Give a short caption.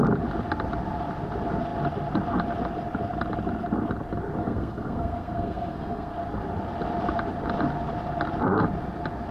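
Wind rushing past a hang glider in flight, with a steady whistling tone held throughout. Half a dozen sharp knocks break through at irregular intervals.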